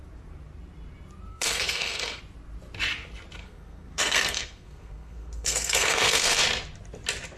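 Miniature ceramic plates clinking and clattering as they are set down on a wooden tabletop and against one another. The clinks start about one and a half seconds in and come in several short runs; the longest and loudest clatter is about five and a half to six and a half seconds in.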